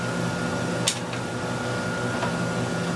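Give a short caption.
Steady machine hum of a motor running without load, with soft rubbing as a laminated panel is slid across a steel saw table.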